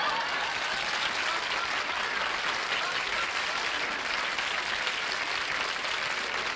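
Studio audience applauding steadily, greeting a performer's entrance, with a few voices from the crowd as it starts.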